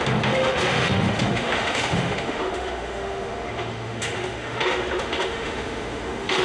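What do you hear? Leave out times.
Bobcat E35 compact excavator's diesel engine running steadily with a hydraulic hum while it breaks up wooden house debris.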